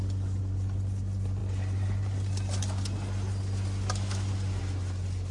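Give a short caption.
A 4x4 truck's engine running at a steady low drone while crawling along a rough dirt trail.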